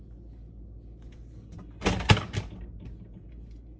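A short clatter of several sharp knocks about two seconds in, lasting under a second, with one loudest strike in the middle: toys on a shelf knocked about as a Moluccan cockatoo drops its plush crab toy and moves among the plastic toys.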